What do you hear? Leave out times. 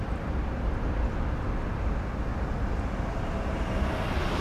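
City street ambience: a steady low rumble of traffic.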